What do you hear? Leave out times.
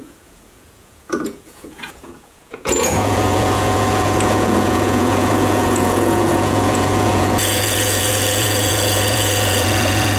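Sieg C3 mini metal lathe running, its motor giving a steady hum while a cutting tool turns a block of hardwood round. A few light clicks of the block being set in the chuck come first.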